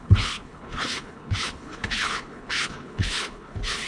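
Silicone spatula stirring dry wheat flour in a wooden bowl: about seven soft, dry scraping strokes at an even pace, each with a faint dull knock against the wood.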